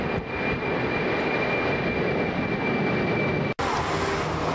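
Jet airliner engines running steadily, a loud even noise with a high steady whine. About four seconds in, the sound breaks off abruptly and gives way to a different, lower steady hum.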